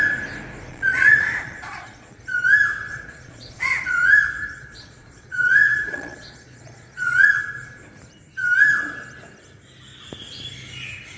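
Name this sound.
bird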